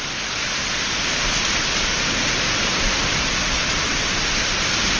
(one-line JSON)
{"title": "Patmos, Vagia, Griechenland - Schilf im Wind", "date": "2003-05-11 14:41:00", "description": "Das Schilf wurde ende 2016 zerstört.\nMai 2003", "latitude": "37.35", "longitude": "26.57", "altitude": "3", "timezone": "Europe/Athens"}